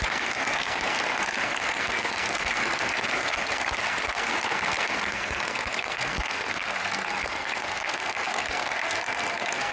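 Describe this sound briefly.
Large arena audience applauding steadily, a dense wash of clapping throughout, with a few short voices or calls rising faintly above it.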